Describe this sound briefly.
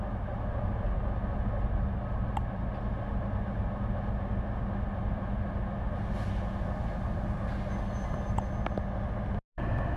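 Diesel locomotive engine running steadily as it approaches at low speed hauling its train, slowly growing louder, with a couple of sharp clicks.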